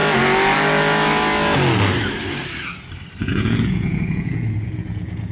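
1,500 hp twin-turbo Buick Skylark drag car doing a burnout: the engine held at high revs with the rear tyres spinning and smoking, the revs dropping off about one and a half seconds in. After a brief lull the engine runs at low revs with a steady rumble as the car rolls forward.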